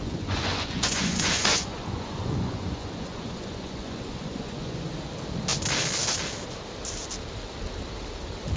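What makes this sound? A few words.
thunderstorm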